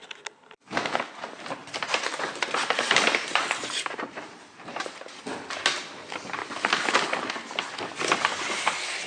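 A takeout bag crinkling and rustling as it is opened and food is taken out. It starts about half a second in and eases off near the end.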